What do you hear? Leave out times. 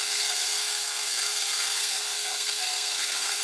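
Corded reciprocating saw cutting chamfers along the edges of a soft western cedar block, running in four long stretches with three brief pauses between them.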